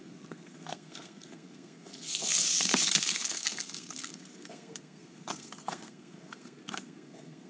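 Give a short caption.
Creek gravel being dug by hand and screened: a shovel scraping and striking stones, with scattered clicks and clatter of pebbles.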